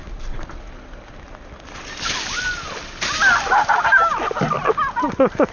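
Cold water poured from plastic tubs splashing over a person's head, about one and a half seconds in, and again a moment later. She answers with high shrieks and then laughter.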